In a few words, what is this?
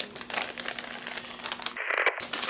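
plastic packaging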